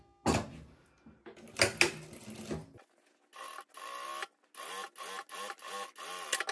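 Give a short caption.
Industrial straight-stitch sewing machine stitching in short runs with brief stops as the fabric is fed through.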